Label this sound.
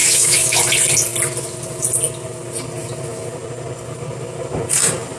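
water tap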